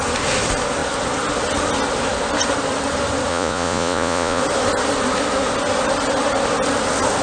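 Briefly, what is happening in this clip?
Steady buzzing hum of a mass of honey bees (Apis) during a colony capture, many bees droning together; the bees are calm.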